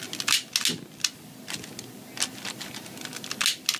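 Thin plastic bag of butane vapor being squeezed, crinkling in a string of short, sharp crackles, the loudest about half a second in and again near the end.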